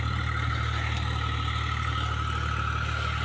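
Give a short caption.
Diesel tractor engine running steadily while pulling a cultivator across a field.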